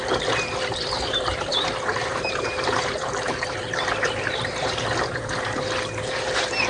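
Torqeedo Travel 1103 electric outboard running at a steady cruise, a faint even whine, with water trickling along the canoe's hull.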